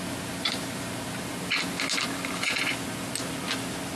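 A few faint, scattered light clicks and taps, about six in all, from small plastic parts of the opened clock housing and circuit board being handled.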